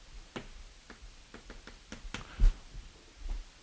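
Chalk tapping and scratching on a blackboard in a run of short, faint strokes, with one dull thump about two and a half seconds in.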